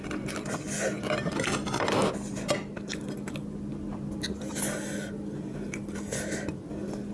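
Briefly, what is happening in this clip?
Plates knocking and clinking against the table and each other as they are lifted and set down.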